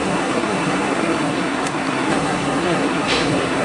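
Steady machine-shop hum with one constant tone, and a few light clicks and a small metallic clink about three seconds in as a steel-backed main bearing shell is handled against the aluminium main bearing girdle.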